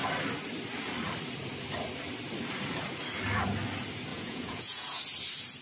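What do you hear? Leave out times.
Full-servo eight-colour pad printing machine running.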